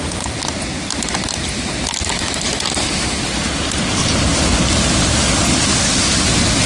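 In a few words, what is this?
ocean waves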